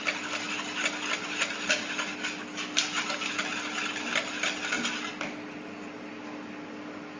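Stainless wire balloon whisk beating a runny mixture in a plastic mixing bowl: a fast, irregular run of clicks and taps from the wires striking the bowl, stopping about five and a half seconds in. A steady low hum runs underneath.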